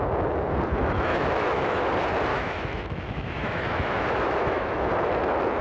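Wind rushing over the microphone of a camera carried in paragliding flight. The rushing noise swells twice and falls away sharply near the end.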